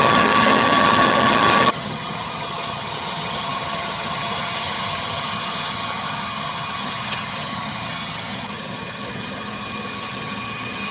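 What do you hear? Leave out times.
Self-propelled cotton picker running as it harvests: a steady engine and machinery noise with a high whine.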